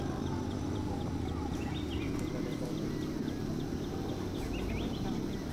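Outdoor natural ambience over a low steady rumble: a few short bird chirps and a faint high ticking, about four a second, typical of an insect. The sound drops out briefly near the end.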